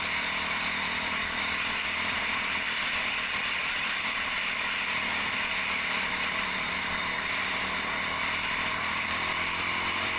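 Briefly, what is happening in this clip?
BaltMotors Motard 200's single-cylinder 200 cc engine under way on the road, its pitch climbing and falling with throttle and gear changes.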